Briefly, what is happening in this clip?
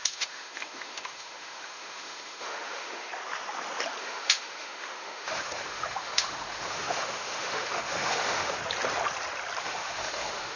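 Steady sound of moving water, with a few sharp clicks or snaps.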